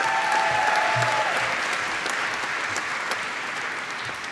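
Audience applauding, fading gradually toward the end. A single held cheer rises over the clapping in the first second and a half.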